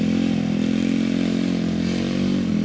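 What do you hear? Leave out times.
Yerfdog Spiderbox buggy's transplanted Honda TRX200SX single-cylinder four-stroke engine, revving up and falling back again and again as the buggy is driven in tight turns on loose dirt.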